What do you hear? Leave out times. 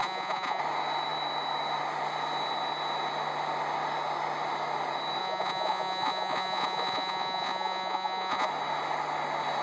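Boeing 767 freighter's jet engines running at taxi power close by: a loud, steady rush with a high, even whine.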